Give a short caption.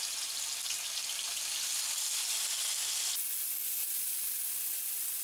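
Marinated pomfret pieces sizzling in hot coconut oil in a frying pan as they are laid in one after another.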